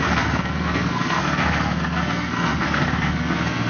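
Cement mixer running steadily while mixing concrete.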